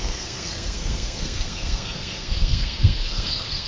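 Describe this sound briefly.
Birds chirping outdoors.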